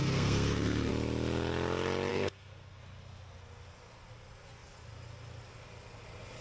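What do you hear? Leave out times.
Motorcycle engines passing through a tight bend one after another, accelerating with rising pitch.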